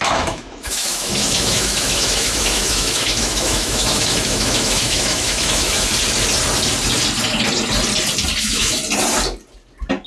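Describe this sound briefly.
Kitchen tap running into a stainless steel sink while a vegetable is rinsed.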